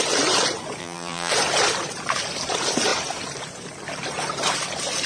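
Shallow water sloshing and swishing around legs as a person wades through a flooded field in waders, in uneven surges with each stride.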